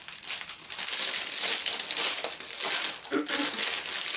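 Clear plastic wrapping crinkling steadily as a packaged makeup bag is handled and worked open.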